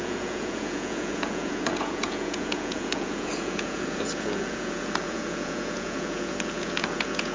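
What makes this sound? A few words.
backhoe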